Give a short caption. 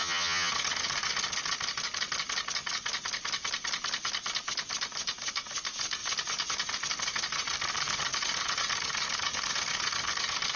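Small homemade oscillating-cylinder model steam engine running steadily: a fast, even train of hissing exhaust puffs with a light mechanical clatter.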